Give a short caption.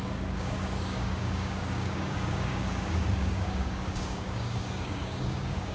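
Street traffic.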